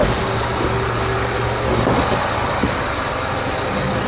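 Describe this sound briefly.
Footsteps and camera-handling knocks from someone walking across a boat's deck: a few dull thumps.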